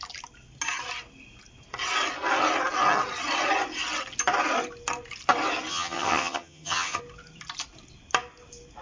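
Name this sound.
stirring liquid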